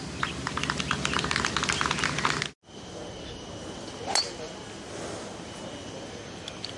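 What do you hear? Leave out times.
Scattered clapping from golf spectators over a low crowd murmur. A cut follows.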